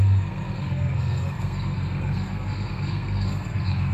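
Distant six-wheel diesel dump truck's engine, a steady low rumble as it drives over a dirt track. Over it, a high chirp repeats two or three times a second.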